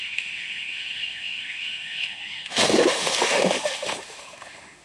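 A steady high insect buzz, then about three seconds in a burst of water splashing lasting over a second, which fades near the end.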